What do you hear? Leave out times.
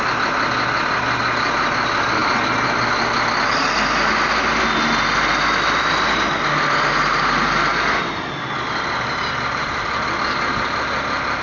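WOLF WL500 wheel loader's six-cylinder diesel engine (Shangchai-built CAT 3306B) running as the loader drives and manoeuvres.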